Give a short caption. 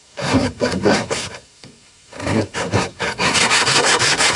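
Hand saw cutting wood.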